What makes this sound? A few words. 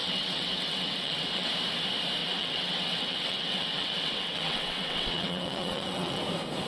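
sawmill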